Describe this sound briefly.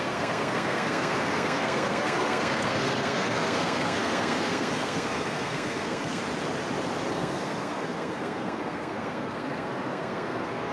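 Ocean surf breaking on a beach.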